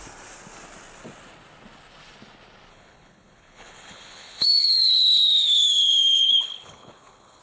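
Explode 'Pink Lady' firework car: its fuse sputters quietly, then about four and a half seconds in its whistle charge fires with a sudden loud whistle. The whistle slides slowly down in pitch for about two seconds and then stops as the jet drives the car along.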